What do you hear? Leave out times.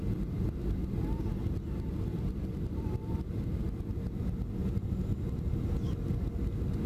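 Steady low cabin noise of a Boeing 737-400 in flight, from its CFM56-3 turbofan engines and the rush of air over the airframe, heard from a window seat beside the wing during descent to landing.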